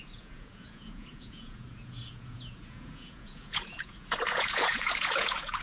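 A hooked fish thrashing and splashing at the pond surface as it is pulled out of the water on a rod and line. The splashing comes as one burst of about a second and a half near the end.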